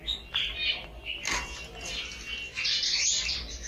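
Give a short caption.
A colony of caged Java sparrows chirping, with many short high calls overlapping in quick succession.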